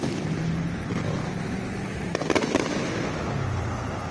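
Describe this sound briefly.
Aerial fireworks display.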